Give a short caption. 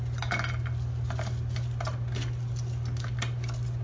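Sliced onion dropped by hand into an empty cooking pot.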